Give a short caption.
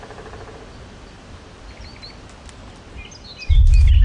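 Birds chirping and calling.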